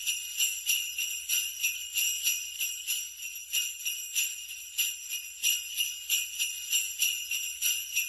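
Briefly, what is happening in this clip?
Sleigh bells shaken continuously in a quick, even rhythm, a bright jingling ring throughout.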